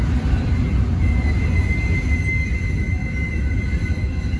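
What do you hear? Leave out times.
Freight cars rolling past at a crossing: a steady, loud low rumble of steel wheels on rail.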